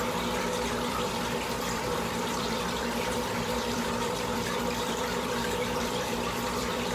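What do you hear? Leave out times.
Aquarium water bubbling steadily from an air-driven sponge filter's bubble stream, with a steady low hum underneath.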